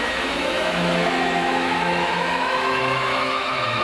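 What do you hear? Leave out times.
Diamond wall saw running.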